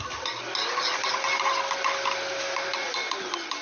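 A spoon stirring a slime mixture in a bowl, with irregular clinks and taps of the spoon against the bowl. A faint held tone runs through the middle and slides down in pitch near the end.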